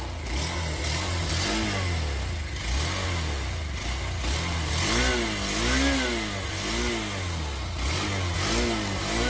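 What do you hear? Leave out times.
Hero Xtreme 160R's fuel-injected single-cylinder engine running at standstill.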